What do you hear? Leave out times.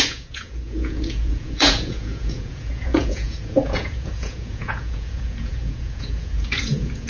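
Scattered sharp clicks and plastic crinkles as a plastic water bottle is handled and drunk from.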